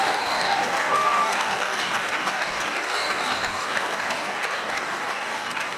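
A large audience applauding, dense clapping with a few voices calling out over it. It is a reaction to a remark from the stage.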